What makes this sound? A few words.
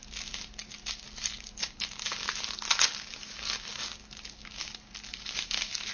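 plastic packaging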